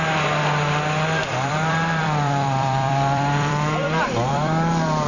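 Two-stroke chainsaw running at high revs while cutting up a fallen tree. Its note dips and climbs back up twice, about three seconds apart.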